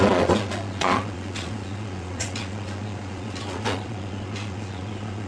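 Thick paste being scraped out of a food-processor bowl with a utensil into a loaf tin: a quick run of scrapes and knocks, one sharp knock about half a second in, then a few faint taps.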